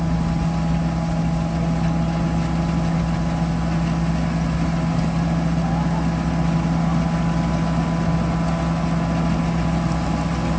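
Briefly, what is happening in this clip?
Tracked rice combine harvester running steadily while it cuts and threshes rice, its engine and machinery making an even, unbroken drone with a strong low hum.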